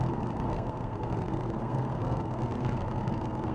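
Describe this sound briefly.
Car cruising at about 110 km/h on a highway, heard from inside the cabin: a steady drone of tyre and road noise mixed with engine and wind.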